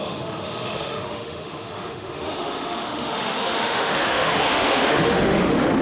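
Three BAE Hawk T1 jet trainers taking off in close formation and climbing overhead. The rushing jet noise of their engines builds steadily and is loudest and brightest around four to five seconds in, as the jets pass over.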